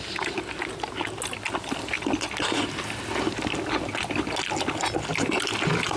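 People eating spicy stir-fried webfoot octopus with rice: chewing and lip-smacking, with many short clicks of spoons scraping and tapping the wide metal pan and steel bowls.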